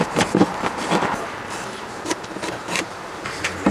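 Light knocks and scrapes of pine blocks and a metal combination square being handled and set down on a wooden workbench, a few separate taps, the sharpest about half a second in.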